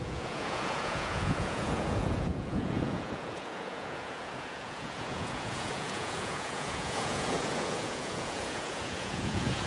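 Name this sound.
waves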